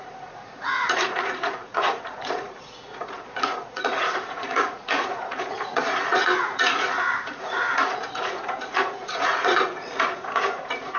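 Orange plastic slotted spoon stirring almonds and cashews frying in ghee in a pan: irregular scraping, with clicks of nuts knocking against the pan.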